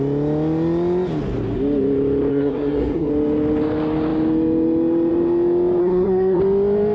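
Sport motorcycle engine accelerating through the gears: the revs climb, drop sharply at an upshift about a second in, then climb again more slowly in the next gear.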